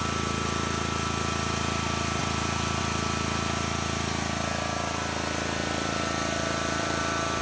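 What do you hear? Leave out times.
A Kawasaki 19 hp twin-cylinder mower engine runs steadily.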